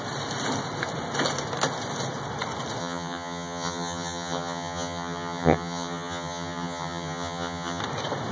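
Pot-bellied pig munching and rooting among leaves: faint scattered crunches and clicks, with one sharper click about one and a half seconds in and a short soft sound about halfway.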